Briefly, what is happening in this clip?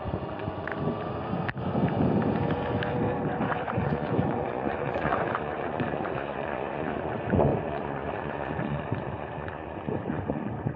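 Sur-Ron X electric dirt bike riding along a street.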